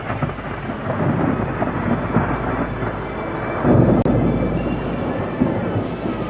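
Thunder rumbling, building to a loud clap about four seconds in, then rolling away.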